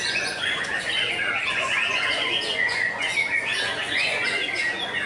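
White-rumped shamas (murai batu) singing: dense, overlapping runs of quick whistles, chirps and harsh notes, several birds at once.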